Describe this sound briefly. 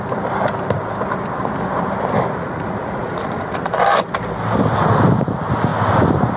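Irregular rustling and scraping of clothing and a clipboard against a body-worn camera microphone as the wearer leans and reaches into a vehicle.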